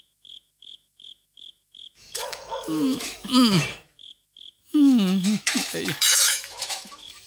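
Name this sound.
cricket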